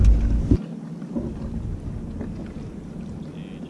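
A kayak's action-camera microphone picks up a low rumble that cuts off abruptly under a second in. After that there is only a faint, steady hiss with a few light knocks from the kayak on calm sea.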